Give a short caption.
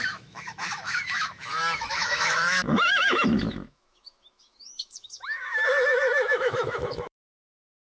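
A run of different animal calls. First a quick series of high, falling chirps and two short buzzy calls.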